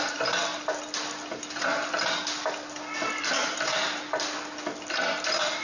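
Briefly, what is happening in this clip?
A 50-tonne hydraulic shop press being hand-pumped.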